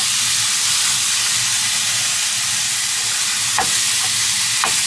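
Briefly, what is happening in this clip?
Chicken pieces sizzling steadily in a frying pan over a gas stove, with a few light taps and scrapes as a spatula chops the pieces down in the pan.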